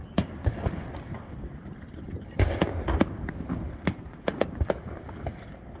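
Aerial firework shells launching and bursting in a fireworks show: an irregular string of sharp booms and cracks, coming thickest about two and a half seconds in.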